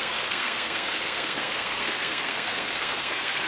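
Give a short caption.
Flowing water rushing steadily, an even, bright hiss that does not change.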